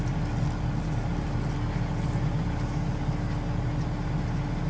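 Ready-mix concrete truck's diesel engine running steadily: a constant low drone with a steady hum above it.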